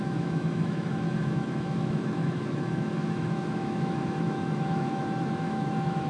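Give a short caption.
Boeing 777-200ER's GE90 turbofan engines at takeoff thrust, heard inside the cabin: a loud, steady rumble with a constant whine over it, through the takeoff roll and liftoff.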